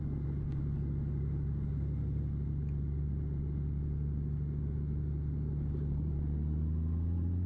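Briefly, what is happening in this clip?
Large motorcycle's engine running at a steady speed while riding.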